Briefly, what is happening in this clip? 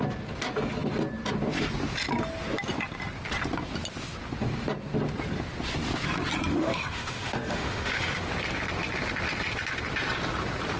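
Split firewood pieces knocking and clattering against each other and the metal box wood stove as they are stacked into its firebox.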